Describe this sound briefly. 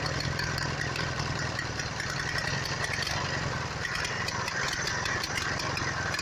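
Riding lawn mower engine running steadily at idle, heard close up in the engine bay.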